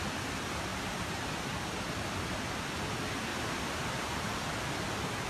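Steady, even rushing of Mae Ya Waterfall's falling water.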